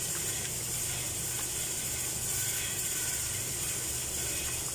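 Wet squishing and plastic-glove rustling as a gloved hand mixes and kneads fish chunks in a thick spice marinade in a ceramic bowl, with a few faint ticks over a steady low hum.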